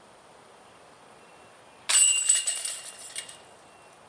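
Chains of a disc golf basket struck by a disc about two seconds in: a sudden metallic jangle of chains that rings and rattles away over about a second and a half.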